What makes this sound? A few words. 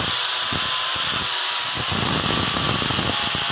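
angle grinder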